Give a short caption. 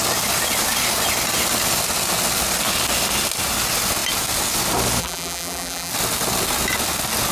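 Chicken drumsticks sizzling steadily on a hot gas grill.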